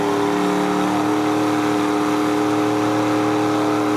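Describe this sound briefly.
Mud bog truck's engine held at high revs through a mud pit, a loud steady drone over a hiss of churned mud and water.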